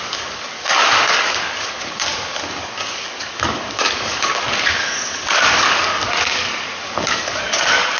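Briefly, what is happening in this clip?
Badminton doubles rally: a quick run of sharp racket strikes on the shuttlecock, echoing in a large indoor hall.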